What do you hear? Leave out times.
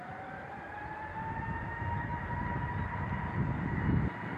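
Airbus A321neo's Pratt & Whitney PW1100G geared-turbofan engines whining as the airliner taxis.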